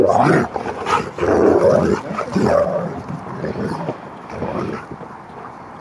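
Two huskies vocalising as they play-fight. The sound is loudest in the first three seconds, then dies down.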